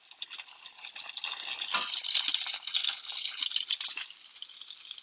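Breaded chicken cutlets sizzling and crackling in hot oil and butter in a frying pan, with a light knock about two seconds in, after which the sizzling grows louder.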